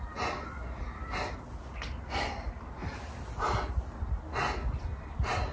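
A man breathing hard under exertion during squats, with a short, airy breath roughly once a second. A faint low rumble runs underneath.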